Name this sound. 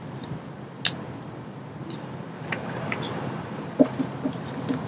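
tape roll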